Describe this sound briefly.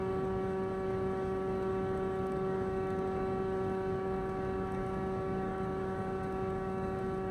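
Electric motor and pusher propeller of an Easystar II RC plane in flight, a steady whining drone.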